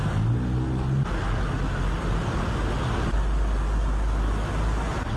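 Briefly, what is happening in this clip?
Steady outdoor noise with engines running, their low hum shifting abruptly several times.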